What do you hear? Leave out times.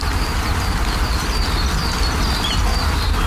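Steady rain falling.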